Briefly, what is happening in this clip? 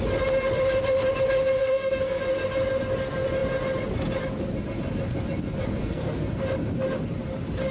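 Electric rack-railway (cogwheel) train on the Rigi running along the track, with steady rumbling running noise.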